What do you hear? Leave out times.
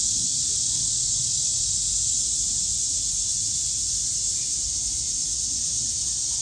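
Steady high-pitched hiss with a low rumble beneath it, even throughout, with no distinct events.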